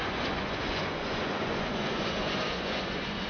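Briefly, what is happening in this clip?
Jet engine noise of a Japan Airlines Boeing 777 on landing, fading in quickly and running steady and loud.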